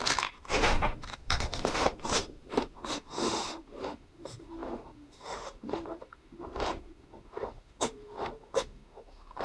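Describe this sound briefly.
Close-miked chewing of a wrap of fresh cabbage, cucumber, herbs and rice noodles.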